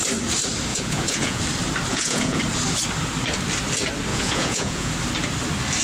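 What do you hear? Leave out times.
Plastic tubing and cables rustling and scraping against a plastic cable drag chain as they are pushed through by hand, in short irregular scrapes over a steady low hum.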